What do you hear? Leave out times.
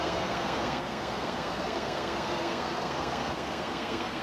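City street ambience.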